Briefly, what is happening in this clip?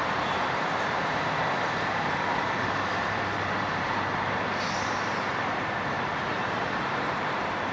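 Concrete mixer trucks' diesel engines running, a steady unbroken engine drone.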